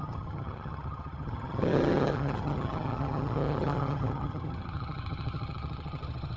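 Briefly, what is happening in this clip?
Husqvarna 701 Enduro's single-cylinder four-stroke engine ridden hard on a dirt track, with two loud bursts of throttle.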